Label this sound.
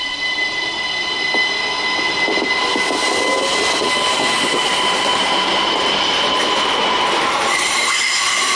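electric train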